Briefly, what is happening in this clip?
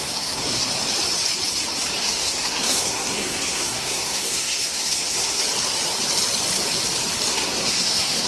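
Heavy, steady downpour of rain on a lawn and concrete patio, with runoff pouring off the edge of the patio roof.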